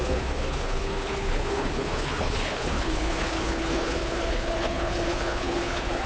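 Heuliez GX 317 natural-gas (CNG) city bus engine running, a steady low rumble with a humming tone that drops slightly in pitch about three seconds in. A faint high whine sounds over it in the first few seconds.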